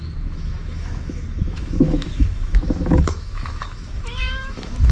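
A cat meows once, a short cry about four seconds in. A few dull thumps fall around it, the loudest just before the end.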